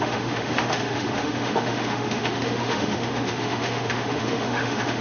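Metal wire whisk beating oil and egg into aioli in a glass bowl: a fast, even clatter of whisk strokes against the bowl, over a steady low hum.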